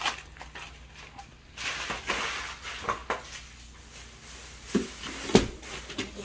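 Gift wrapping paper and packaging rustling and crinkling as presents are handled, with a sharp thump about five and a half seconds in.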